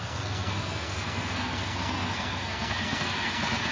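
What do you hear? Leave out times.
WDP-4D diesel locomotive horn.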